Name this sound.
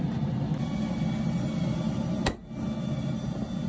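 gas forge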